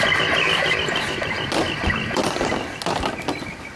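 Plastic hula hoops dropped one by one onto a wooden stage deck: three sharp clacks, about two-thirds of a second apart, in the second half.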